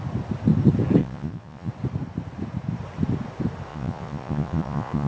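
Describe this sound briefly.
Wind buffeting the microphone outdoors: a low, irregular, gusting rumble that rises and falls in loudness.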